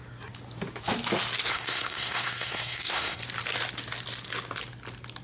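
Plastic wrapper of a tube of biscuits crinkling and tearing as it is opened, with a sharp crackle about three seconds in.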